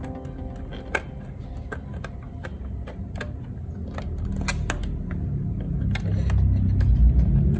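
Scattered small clicks and taps as a headlight bulb and its holder are handled and twisted into a motorcycle headlamp socket. A low hum builds over the last couple of seconds.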